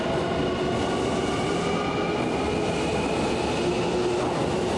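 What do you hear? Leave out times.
Nankai 8000-series electric commuter train pulling past along the platform, its motor whine rising slowly in pitch as it gathers speed, over a steady rumble of wheels on rail.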